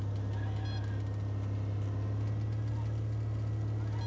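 Cessna 182's piston engine and propeller droning steadily, heard inside the cabin during a landing approach.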